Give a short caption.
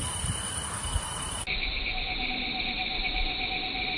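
Steady night-time chorus of crickets chirping.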